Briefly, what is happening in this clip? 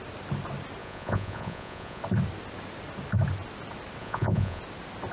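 Small waves slapping and knocking against the hull of a sit-on-top kayak.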